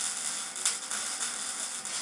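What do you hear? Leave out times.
Wire-feed (MIG) welder welding 14-gauge steel square tubing.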